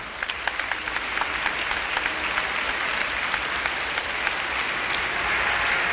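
Audience applause in an ice arena. Sharp single claps close by stand out at first, then the clapping grows into denser, slightly louder applause near the end.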